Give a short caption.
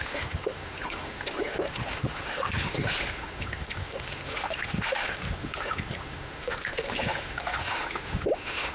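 Shallow water lapping and trickling among shoreline rocks, with many small scattered ticks and splashes.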